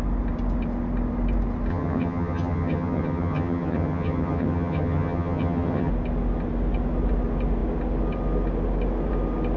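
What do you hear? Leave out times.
Semi truck's diesel engine running at low speed, heard from inside the cab as the truck manoeuvres into a parking space.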